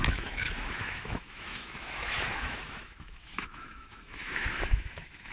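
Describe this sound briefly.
Footsteps on a leaf-littered path.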